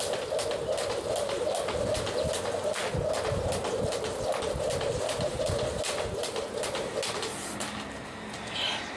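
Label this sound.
skipping rope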